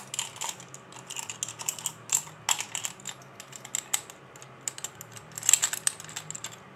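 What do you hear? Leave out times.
Small metal connector parts clicking and clinking as they are handled and fitted together.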